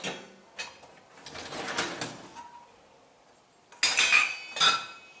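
Stainless steel vessels clinking and clattering against each other and the dishwasher's wire rack as they are handled. A few knocks come at the start, then a longer rattle, and the loudest metallic clatter, with ringing, about three and a half seconds in.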